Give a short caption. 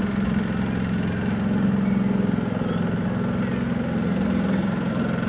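An engine running steadily at an even speed.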